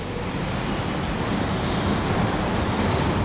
Schwebebahn: Hbf
Die Wuppertaler Schwebebahn (offizieller Name Einschienige Hängebahn System Eugen Langen) ist ein um 1900 von MAN konstruiertes und erbautes, 1901 freigegebenes und bis heute in Betrieb stehendes Nahverkehrssystem im Stadtbereich von Wuppertal. Das System war ursprünglich auch für viele andere Städte geplant, so existierten beispielsweise Pläne für Schwebebahnen in Hamburg, Berlin, London und den deutschen Kolonialgebieten.
Nähe Hauptbahnhof